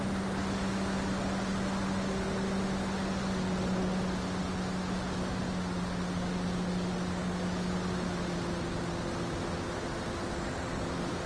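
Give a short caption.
Onboard sound of an Extra 330L radio-controlled model aeroplane in flight: its motor and propeller give a loud, steady drone under a heavy rush of airflow noise.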